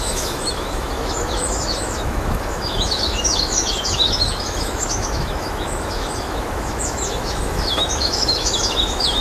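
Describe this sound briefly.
Many small birds chirping and twittering in repeated bursts over a steady low rumble of wind and riding noise from a moving bicycle.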